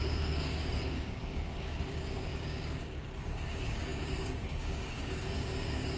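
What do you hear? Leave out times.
Ashok Leyland 180 hp bus engine running while the bus drives, heard from inside the cabin.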